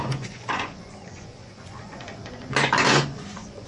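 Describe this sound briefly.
Wooden plank door and its metal barrel bolt being handled.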